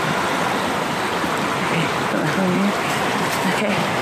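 Steady rushing of flowing water, an even wash of noise running under the whole stretch.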